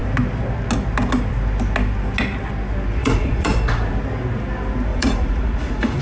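Metal ladle clinking against the side of a stainless steel soup pot as the soup is stirred: irregular sharp clinks, about ten, the loudest around the middle.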